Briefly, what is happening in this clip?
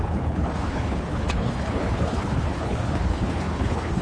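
Water splashing and churning from a swimmer's freestyle arm strokes and fin kicks, with scattered sharp splash ticks over a steady low rumble.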